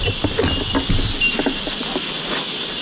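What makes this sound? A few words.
ratchet strap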